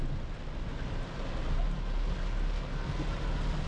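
Steady cabin noise inside a 2010 Toyota Hilux pickup driving through heavy rain: the engine runs with a low hum, with tyre noise from the wet road and rain on the body and windscreen.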